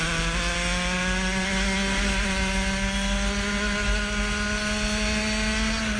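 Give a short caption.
Racing kart engine at full race revs, recorded on board: its pitch climbs steadily on the straights and drops sharply as the kart slows for corners, several times over.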